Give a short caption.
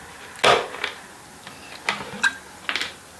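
Sharp cracks and knocks of a large lobster claw's shell being broken open and worked for its meat.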